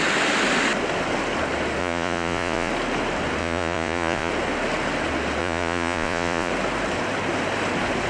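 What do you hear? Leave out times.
Shallow, fast mountain river rushing over rocks, a steady loud rush of water.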